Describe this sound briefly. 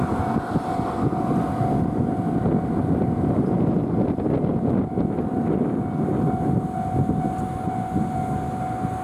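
JR West commuter electric train moving slowly along depot tracks: a steady rumble of wheels and running gear on the rails.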